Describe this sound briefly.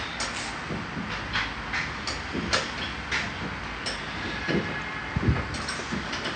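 Irregular metallic clicks and knocks of hand tools and brake parts being handled at a car's front wheel during a brake pad change.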